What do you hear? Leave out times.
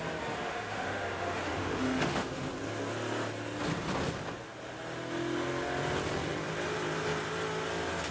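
Race-prepared 1965 Ford Mustang's engine at racing speed, heard from inside the cabin. It pulls hard and rises in pitch through the gears, breaking at each upshift.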